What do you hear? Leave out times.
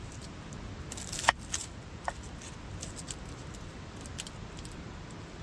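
Dry outer skins being peeled off onions by hand: a handful of sharp crackles and clicks scattered over a steady low background noise.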